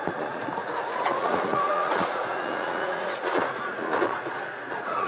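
Rally car engine heard from inside the cabin, revving up and rising in pitch several times as it accelerates, with a few sharp cracks along the way.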